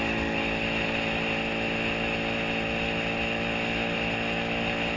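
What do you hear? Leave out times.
Motorcycle engine running at a steady cruising speed, its note creeping slowly higher, with wind rumble on the microphone.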